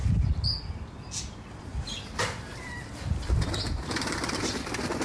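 Fancy pigeons' wings flapping, with a dense rapid flutter of wingbeats from about three and a half seconds in and a few low thumps near the start.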